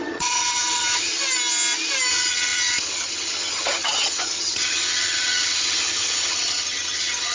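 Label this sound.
angle grinder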